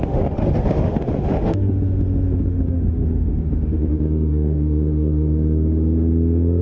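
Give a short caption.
Heavy wind and road roar on a moving motorcycle at highway speed.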